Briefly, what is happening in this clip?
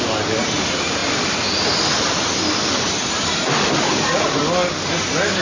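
Electric RC touring cars racing on a carpet track: a steady mix of high motor whines that glide up and down as the cars pass.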